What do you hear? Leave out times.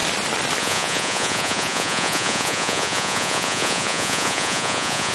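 Steady rain falling, a constant hiss with many individual drops ticking on hard surfaces.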